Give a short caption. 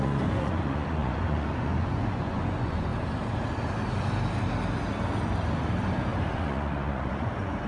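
City street traffic: a steady low rumble of cars passing by.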